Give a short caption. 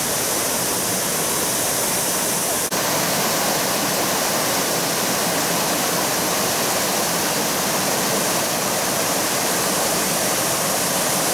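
Small cascading waterfall and shallow rocky stream rushing steadily.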